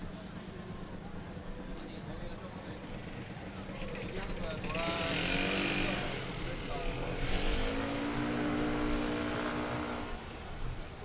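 A small motor scooter's engine passing close by, starting about halfway in: its note rises as it pulls away, then holds steady for a couple of seconds before fading near the end. Underneath runs a steady hum of city street traffic.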